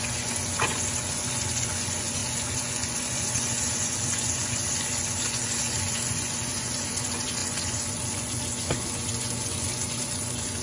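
Mangrove snapper fillets sizzling steadily in hot oil in a nonstick frying pan, with a faint steady hum underneath.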